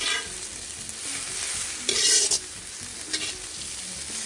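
Vegetables and peanuts sizzling in hot oil in a large kadai while a perforated metal ladle stirs them: three stirring strokes against the pan, the loudest about two seconds in.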